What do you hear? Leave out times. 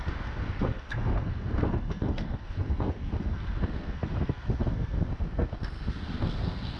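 Heavy wind buffeting on a bike-mounted camera's microphone over the road and tyre noise of a group of road bikes riding together.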